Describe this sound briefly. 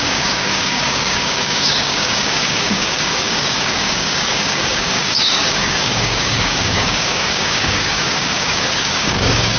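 Steady rain falling on leaves, a continuous even patter.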